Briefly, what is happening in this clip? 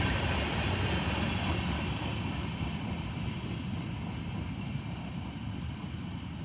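A train rolling along the rails, its steady wheel rumble with faint high ringing tones gradually fading as it moves away.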